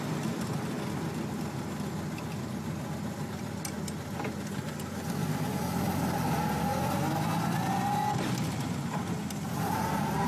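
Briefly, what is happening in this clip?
Willys-Knight sleeve-valve engine pulling the car along, heard from inside the open cabin with road and wind noise.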